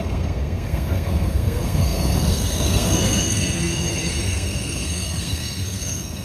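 Freight train of tank cars and covered hopper cars rolling past, a steady low rumble of steel wheels on rail. From about half a second in, the wheels squeal in several high thin tones, loudest about halfway through.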